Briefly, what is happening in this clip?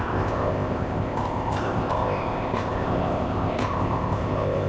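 Pickleball rally.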